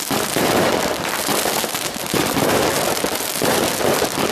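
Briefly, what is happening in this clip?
Aerial fireworks bursting.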